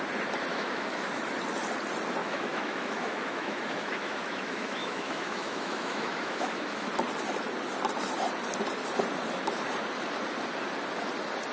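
Calm sea water lapping against a paddleboard, a steady wash with a few small clicks and slaps in the second half.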